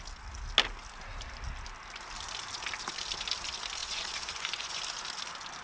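Water pouring in a steady stream out of a shot-through plastic 2-liter bottle and splashing onto the ground, with one sharp knock about a second in.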